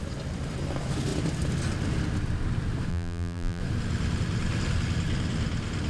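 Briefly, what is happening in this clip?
Four-wheel drives driving slowly over loose river stones and gravel: engines running at low revs with tyres crunching on the stones.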